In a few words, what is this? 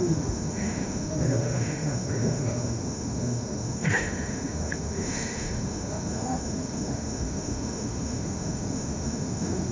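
insects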